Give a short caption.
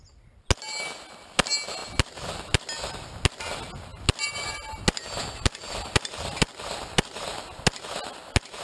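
Shot-timer beep.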